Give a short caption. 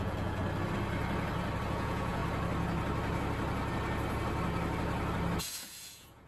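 Diesel engine of a 1983 Kenworth K100 cabover truck running steadily as the truck is backed into a shop.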